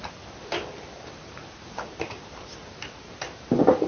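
Tarot cards being dealt onto a table: a few faint, short clicks and taps as cards are laid down, with a soft card rustle near the end.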